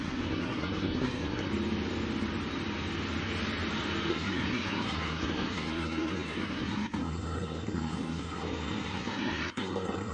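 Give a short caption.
Steady rumble and hiss of a Boeing 737-800's CFM56 jet engines at taxi power, mixed with the spray of airport fire trucks' water cannons arcing over the aircraft.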